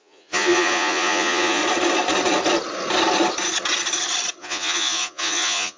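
Wood lathe turning a green oak handle, the turning tool cutting into the spinning wood with a steady rasping hiss over the faint hum of the lathe. It starts about half a second in and drops out briefly several times near the end.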